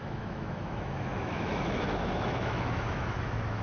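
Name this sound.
motorcycle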